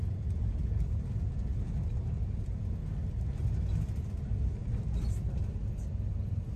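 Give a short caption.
Tour bus driving along, heard from inside the cabin: a steady low rumble of engine and road noise.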